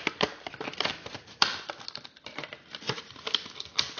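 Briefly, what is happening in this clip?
Plastic toy packaging crinkling and crackling in the hands as a small wrapper and clear plastic blister are opened: an irregular run of sharp clicks and rustles.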